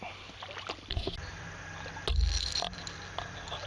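Handling noise on the camera's microphone: scattered knocks and rubbing, with a louder rumbling scrape for about half a second a little past halfway.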